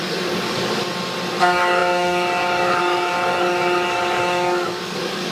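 Desktop CNC router's spindle running with a steady hum while it mills an acrylic plastic rod with a 2.5 mm two-flute end mill. From about one and a half seconds in until about four and a half seconds in, a pitched whine with several tones joins it as the cutter makes a pass through the acrylic.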